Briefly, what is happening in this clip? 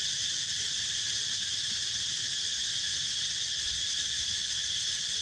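Loud insect chorus, a steady high-pitched drone that holds unchanged throughout.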